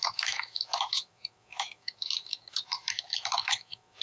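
Computer keyboard keystrokes: quick, irregular runs of key clicks as a line of code is typed, with a short pause about one and a half seconds in.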